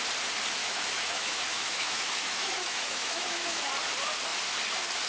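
Hail falling steadily on a lawn and concrete walkway, an even hiss of many small ice pellets striking the ground.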